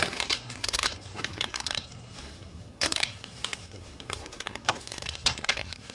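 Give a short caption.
Bubble wrap being popped by hand, an irregular series of sharp snaps.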